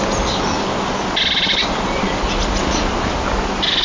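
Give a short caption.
Wild birds singing and calling over a steady outdoor hiss.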